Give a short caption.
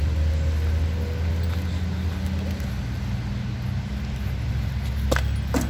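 A steady low rumble throughout.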